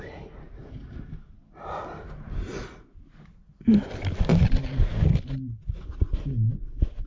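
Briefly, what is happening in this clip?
A person squirming through a tight cave squeeze: irregular scraping and shuffling of body and clothing against rock and dirt, with effortful breaths and wordless grunts, and a couple of sharp knocks.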